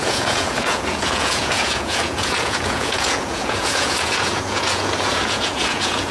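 Cloth rod sleeve rustling and swishing as it is handled and opened to draw out a rod section, in soft irregular rustles, over a faint steady low hum.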